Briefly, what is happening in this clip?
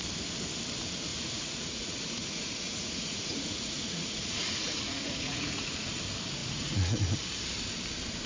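Beef burger patties frying on a flat griddle over a Coleman two-burner propane stove, a steady sizzle.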